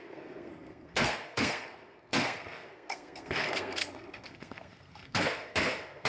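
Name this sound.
shotgun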